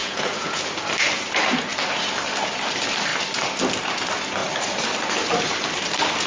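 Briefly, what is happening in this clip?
Brown bear cubs moving about on a tiled floor, with scattered clicks and knocks and short animal calls.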